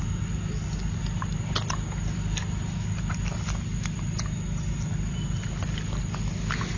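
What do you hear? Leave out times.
A macaque eating fruit close to the microphone: scattered small clicks and smacks of biting and chewing over a steady low rumble, with a faint steady high whine throughout.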